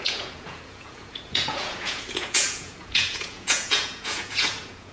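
Close-miked mouth sounds of eating boiled crawfish: a run of about ten short smacking sounds, spread over three or four seconds.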